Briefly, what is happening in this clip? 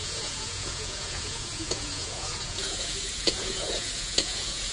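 Spiced taro (gati kochu) pieces frying in oil in an iron kadai.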